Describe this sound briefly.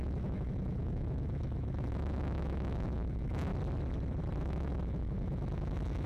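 Yamaha XVS1300 V-twin motorcycle engine running steadily on the move.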